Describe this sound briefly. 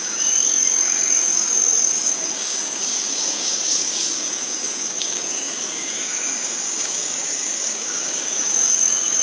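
Nature ambience of insects chirring in a steady, high, unbroken buzz.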